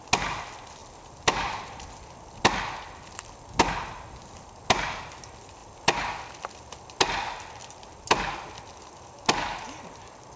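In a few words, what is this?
wood striking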